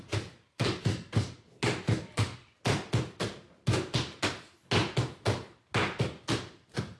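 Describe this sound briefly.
Wooden hand paddles beating cloth laid on a wooden table, in the old way of beating linen.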